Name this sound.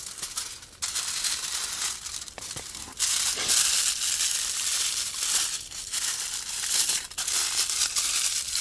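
rustling bags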